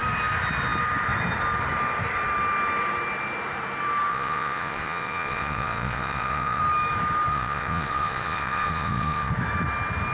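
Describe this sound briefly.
Electric ducted fan of a ParkZone ultra-micro MiG-15 RC jet whining in flight, its high pitch wavering slightly up and down. Wind rumbles on the microphone in gusts now and then.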